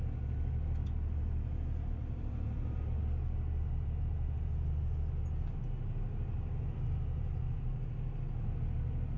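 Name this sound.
tractor engine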